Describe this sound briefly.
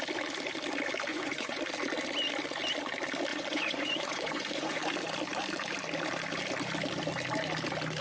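Water pouring steadily into a shallow plastic-lined pool, with ducklings splashing in it and a few short, high peeps.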